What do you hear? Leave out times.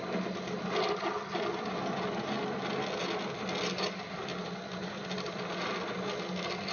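Metal lathe running with a steady hum while a large twist drill, held in a tailstock chuck, cuts into a 1018 steel bar, scraping and grinding as the chips peel off.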